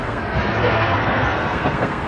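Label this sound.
car engine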